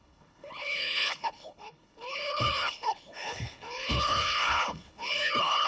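Four long, high-pitched crying wails like a baby's cry, each rising and then falling in pitch, after a brief quiet start.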